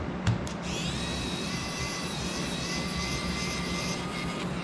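A click, then a pen-style electric precision screwdriver running for nearly four seconds with a steady high whine before it stops, driving a screw into a cinewhoop drone's prop guard.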